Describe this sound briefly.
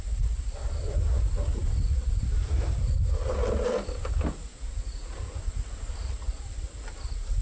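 Insects give a steady high-pitched drone.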